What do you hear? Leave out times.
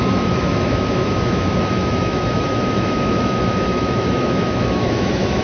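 Interior running noise of a BEML-built Mumbai Metro train in motion: a steady rumble with thin steady electric whine tones over it.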